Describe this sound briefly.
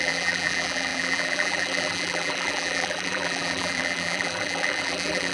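Grizzly G0704 benchtop mill, converted to CNC, cutting an aluminum plate with a quarter-inch four-flute carbide end mill at about 2,000 RPM and 16 inches per minute. The spindle and cutter give a steady, loud machining whine, with chips breaking off throughout.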